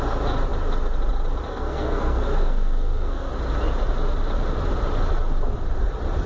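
Steady low rumble of a car's engine idling, heard from inside the cabin, with a brief dip in level about one and a half seconds in.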